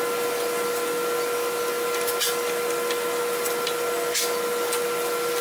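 Steady mechanical hum with a constant high whine, and two sharp clicks about two seconds apart from parts of the vine trimmer head being handled.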